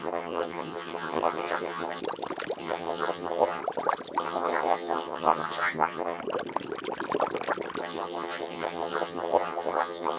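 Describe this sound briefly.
Water bubbling and splashing continuously, a dense stream of many small pops and gurgles.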